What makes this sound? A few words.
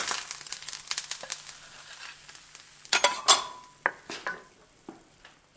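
frying eggs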